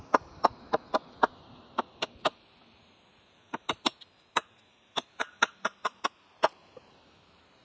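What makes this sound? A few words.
hatchet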